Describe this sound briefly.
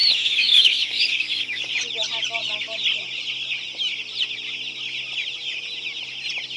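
A flock of young chicks peeping continuously, a dense chorus of overlapping high-pitched chirps.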